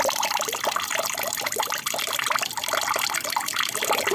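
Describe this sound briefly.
Aquarium water running continuously, a steady trickling and splashing.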